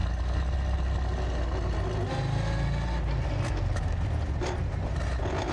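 The 1928 Isotta Fraschini Tipo 8A's straight-eight engine pulling the car along the road, heard from on board as a steady low rumble mixed with road noise.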